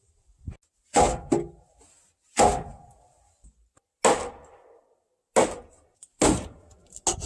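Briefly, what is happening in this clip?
Large wooden mallet striking timber joinery.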